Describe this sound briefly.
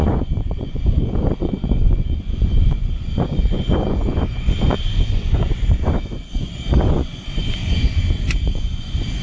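EA-6B Prowler's twin J52 turbojet engines whining at taxi power.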